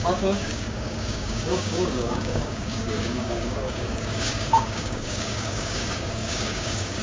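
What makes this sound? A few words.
shop ambience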